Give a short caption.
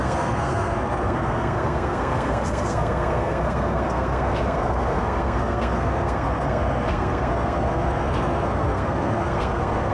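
Steady cabin roar of a Boeing 737 MAX 8 airliner in flight, engine and airflow noise heard from inside the cabin, with a few faint light clicks.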